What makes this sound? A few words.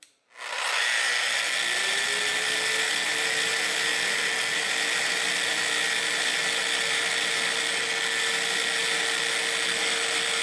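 orbital sander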